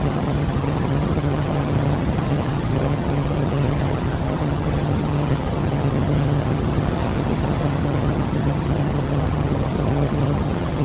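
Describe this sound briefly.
Rushing water of Icicle Creek, a mountain river running white over rapids: a steady, even rush.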